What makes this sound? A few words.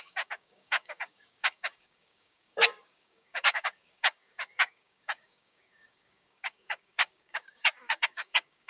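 babbler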